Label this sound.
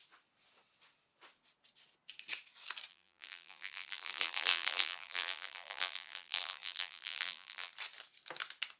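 knife chopping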